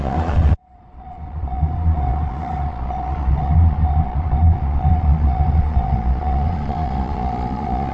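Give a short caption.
Level-crossing alarm ringing in steady repeated dings while a two-car 521 series electric train approaches and runs past.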